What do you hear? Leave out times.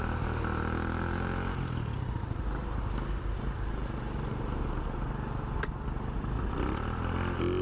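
Shineray Phoenix 50 cc scooter engine running under way in traffic.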